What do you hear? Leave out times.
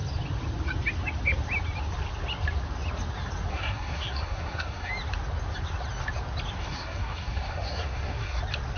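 Wild birds calling around a forest spring: many short, high chirps and calls scattered throughout, over a steady low rumble.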